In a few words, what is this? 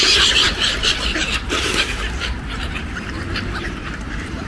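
duck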